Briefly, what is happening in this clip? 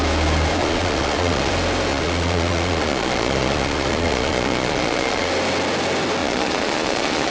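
PZL Kania twin-turbine helicopter hovering, heard from the cabin: a loud, steady mix of turbine and rotor noise.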